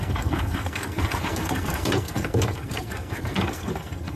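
75 hp outboard motor running at idle, a steady low hum, while a hooked fish is brought alongside. A few short sharp noises stand out over it, about two and three and a half seconds in.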